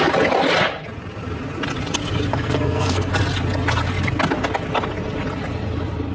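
Objects being crushed under a car tyre: a loud burst of crackling and crunching near the start, then scattered sharp cracks and pops, over a low steady hum.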